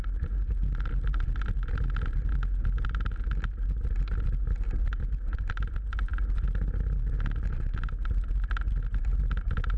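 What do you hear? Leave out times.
Mountain bike rolling along a rough dirt track: a loud, steady rumble of wind and vibration with frequent small rattles and knocks from the bike over the bumps.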